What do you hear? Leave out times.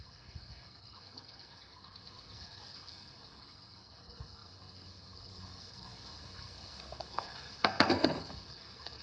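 Hands stirring damp soil bedding and straw in a metal tub worm bin, a soft rustling.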